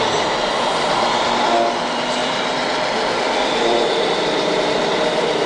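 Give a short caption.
Steady mechanical running noise of radio-controlled model trucks on an indoor track, their motors and gearing humming with faint shifting engine-like tones.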